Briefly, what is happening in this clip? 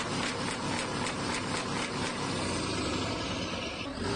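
Scania truck's diesel engine revved hard and held at high revs, a loud steady drone from its side exhaust.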